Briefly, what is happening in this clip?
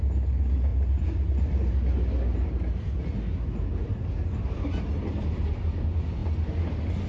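Freight train cars rolling past: a tank car, lumber-loaded centerbeam flatcars and boxcars, with wheels clicking over the rail joints.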